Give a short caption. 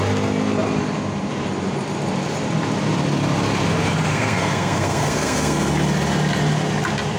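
Motor vehicle traffic running and passing, its engine hum swelling and fading.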